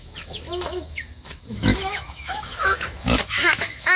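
Farmyard animals calling in short scattered sounds, with a few soft thuds, and one loud short call falling in pitch near the end.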